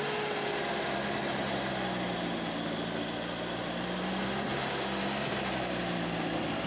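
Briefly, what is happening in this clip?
Engines of a skid-steer loader and a farm tractor running together at close range, a steady mechanical drone whose pitch drifts slightly up and down as the machines work.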